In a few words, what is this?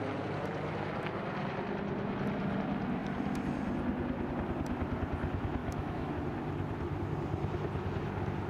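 helicopter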